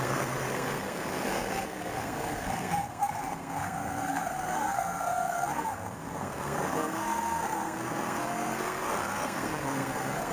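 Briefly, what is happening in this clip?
Mercedes CLK DTM's V8 engine heard from inside the car while lapping a race track hard, its pitch climbing under acceleration and falling off on lifts and downshifts several times.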